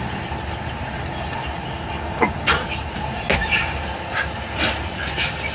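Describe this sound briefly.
A man breathing hard, winded from a set of burpees.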